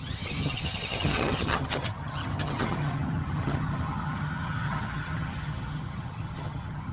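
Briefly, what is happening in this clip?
Vaterra Ascender RC rock crawler's electric motor and gearbox whining as it crawls over the course.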